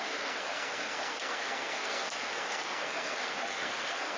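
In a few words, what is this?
rain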